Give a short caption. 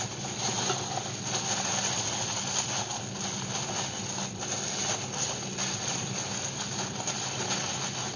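Thin disposable plastic gloves crinkling and rustling as hands spread and press sticky sushi rice onto a nori sheet on a bamboo rolling mat, with small soft ticks over a steady background hiss.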